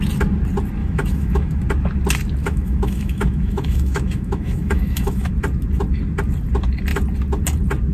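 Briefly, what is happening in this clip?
A man chewing and smacking his lips while eating braised chicken with his hands, with many small wet clicks.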